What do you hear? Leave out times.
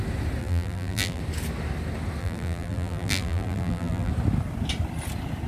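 Steady low rumble of city street traffic, with a few short sharp clicks scattered through it.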